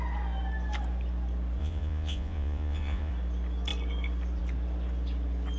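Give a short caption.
Metal spoon and fork clinking and scraping against a ceramic plate of rice while eating.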